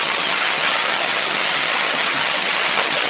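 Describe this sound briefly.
Steady rushing noise like flowing water, with a few sharp clicks breaking through.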